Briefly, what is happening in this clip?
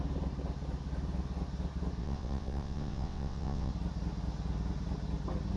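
Forklift engine running while carrying a strapped-up engine on its forks, its pitch rising and falling a few times as it moves.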